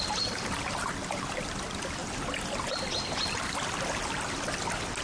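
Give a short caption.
River water flowing and trickling over a shallow bed.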